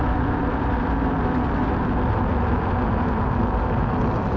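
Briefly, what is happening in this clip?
Minimotors Dualtron Thunder electric scooter riding at speed on asphalt: a steady rush of tyre and wind noise on the low-mounted camera's microphone.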